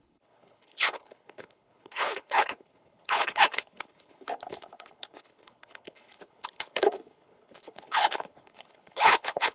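Plastic squeeze bottles of body wash and soap being squeezed and handled while thick soap is poured into a plastic cup. It comes as bursts of quick crackling, clicking and scraping with short pauses between.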